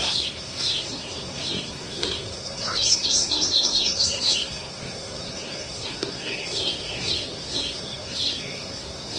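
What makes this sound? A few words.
songbird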